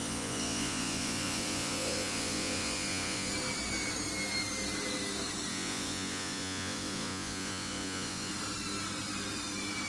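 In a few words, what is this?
washing machine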